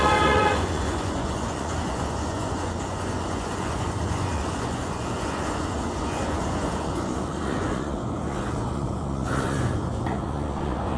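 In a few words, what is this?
traffic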